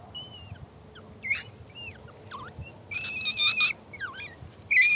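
Puppies squealing and yelping in rough play, one pup crying out as its littermates bite and pull at its ear. Short scattered high squeaks at first, then louder, longer high-pitched squeals from about three seconds in.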